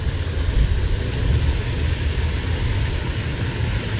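Wind buffeting the microphone: an uneven low rumble over a steady hiss.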